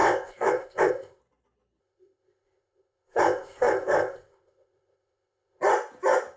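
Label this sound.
dog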